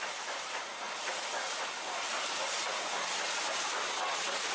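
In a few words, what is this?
steam train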